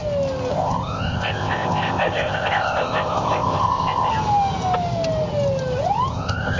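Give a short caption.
Police car siren on wail, heard from inside the pursuing patrol car.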